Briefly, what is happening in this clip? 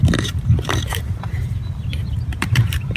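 Hook knife shaving wood out of a carved spoon's bowl: short, irregular scraping cuts and light clicks of the blade.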